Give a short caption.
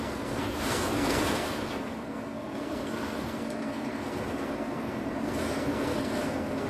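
Mercedes-Benz Citaro bus's OM 457 hLA six-cylinder diesel idling steadily while the bus stands at a stop, with a steady low hum.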